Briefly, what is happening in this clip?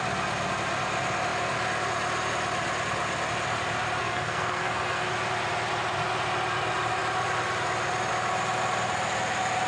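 Freshly rebuilt VAZ 21213 1.9-litre eight-valve carburetted engine idling steadily just after starting, running quietly on new pistons and rings. A steady whine runs over the idle, which the owner blames on the gearbox.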